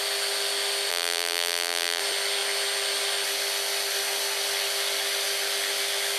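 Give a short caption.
Tarot 450 Pro V2 electric RC helicopter held at full spool-up on the ground with its blades at zero pitch and no load, on an 80% throttle curve. Its 1700KV brushless motor and helical-cut main gear give a steady whine of several fixed tones over the rotor's rushing air, unchanging in pitch.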